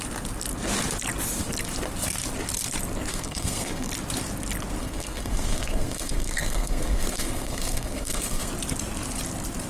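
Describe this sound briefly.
Close-up crunching and chewing of dry puffed rice (murmura) mixed with crispy namkeen, with the crackle of the dry mix as hands scoop it from the platter.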